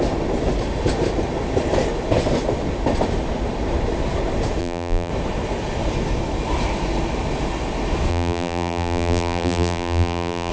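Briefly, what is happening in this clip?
Steady rumble of a moving express train heard from inside an air-conditioned passenger coach, with a few faint clicks now and then.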